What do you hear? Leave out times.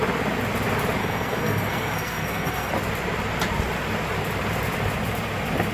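Steady mechanical hum.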